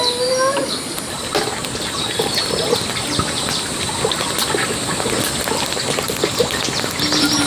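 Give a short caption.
Farmyard outdoor sound.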